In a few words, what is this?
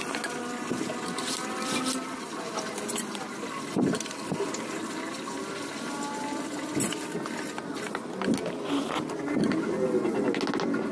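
rotary tool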